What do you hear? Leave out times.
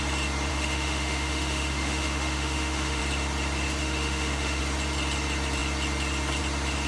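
Diamond drill rig's engine running steadily: a loud, unchanging drone with a deep low hum and several steady higher tones over it.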